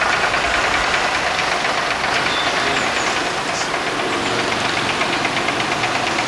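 Diesel engine of a double-decker bus running steadily at low speed, with a fast, even clatter throughout.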